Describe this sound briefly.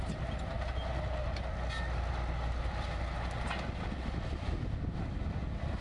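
Crawler bulldozer's diesel engine running loudly and steadily with the clanking of its steel tracks as it works through soil and stumps.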